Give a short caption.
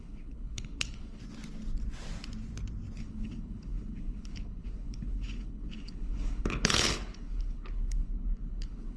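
Small metal parts of a Campagnolo rear derailleur clicking and clinking as the rear jockey pulley, its bolt and washers are taken off by hand and set down on a wooden bench.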